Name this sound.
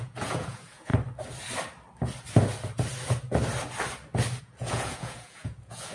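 hand mixing flour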